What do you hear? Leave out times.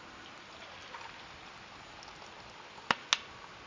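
Boiling water poured from a kettle into a French press, a steady trickling hiss. Three sharp clicks or pops cut through it.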